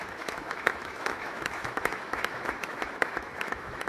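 Audience applauding: many hands clapping, starting all at once.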